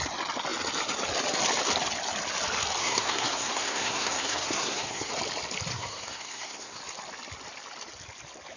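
Irrigation water pumped out of a delivery pipe, gushing and splashing steadily into a field channel; the rushing fades over the last few seconds.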